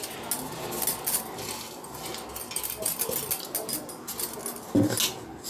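Stainless-steel mixer-grinder jar clinking and tapping against a steel plate as ground sugar is tipped and scraped out of it, in a few scattered light metallic clicks.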